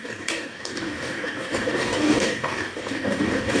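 Long metal spoon stirring thick puréed mustard-greens saag in a pressure-cooker pot, a steady low scraping with a few sharp clicks of metal on the pot.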